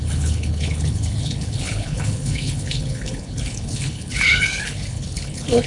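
Water from a garden hose running and splashing over a wet cat in a wire cage. The cat meows once about two-thirds of the way through and starts another meow at the very end.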